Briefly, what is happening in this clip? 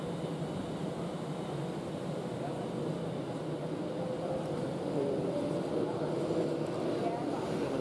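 Class 390 Pendolino electric train pulling out of the station: a steady rumble of wheels and carriages on the rails that grows slowly louder as it gathers speed, with a whine that rises in pitch.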